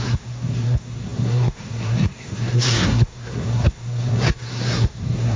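A steady low hum with hiss, swelling and dropping in loudness about every half second to a second.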